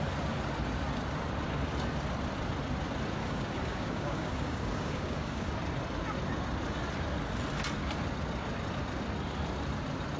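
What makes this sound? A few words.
street traffic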